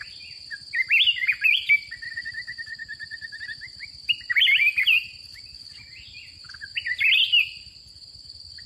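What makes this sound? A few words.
bulbul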